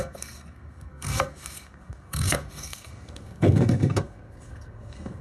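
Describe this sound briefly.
Kitchen knife slicing an eggplant into thick rounds on a wooden cutting board.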